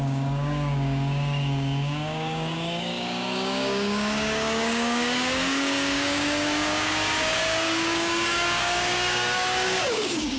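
Ford Barra turbocharged inline-six on a chassis dyno, pulling under load with its revs climbing steadily and a high turbo whine rising with them. About ten seconds in it lifts off: revs and whine fall away quickly and the engine drops back to a quieter run.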